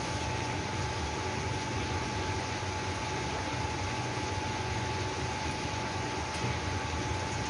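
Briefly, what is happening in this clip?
Heavy rain falling on a flooded street, a steady even hiss.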